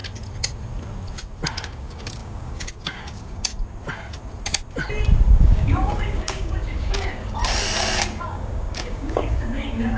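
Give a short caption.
Cordless ratchet spinning the connecting-rod cap nuts off an engine block after they have been broken loose half a turn by hand, in five short whirring runs.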